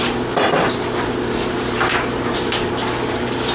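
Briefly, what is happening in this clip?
Kitchen clatter of dishes and utensils being handled: scattered clinks and knocks.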